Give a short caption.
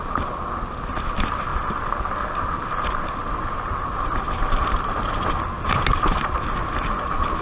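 RadRover electric fat-tire bike ridden at a steady speed on a dirt trail: its 750-watt geared hub motor whines at one constant pitch over the rumble of the tyres on dirt and wind on the microphone. A few sharp knocks from bumps.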